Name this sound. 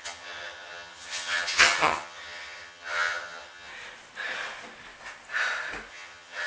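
breathing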